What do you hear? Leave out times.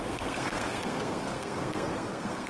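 Computer keyboard keys clicking in quick irregular runs as a search is typed, over a steady rushing noise.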